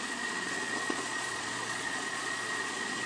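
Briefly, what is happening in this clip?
Handheld hair dryer running steadily, a rush of air over a constant motor hum and high whine, blowing the papery husks off crushed roasted cacao beans as they are winnowed.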